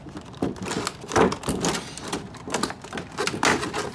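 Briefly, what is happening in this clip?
Stiff clear plastic packaging crackling and clacking as it is handled and pulled out of a doll box, with a few sharp, louder snaps of the plastic.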